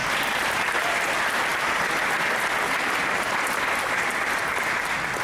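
Audience applauding: loud, steady clapping from a large crowd that swells up just before and starts to die away at the very end.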